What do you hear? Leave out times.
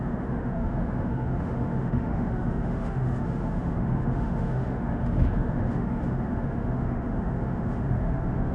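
Steady road and engine noise inside a moving car's cabin: tyre rumble over a low, even hum.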